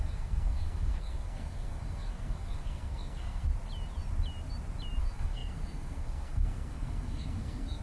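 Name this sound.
bird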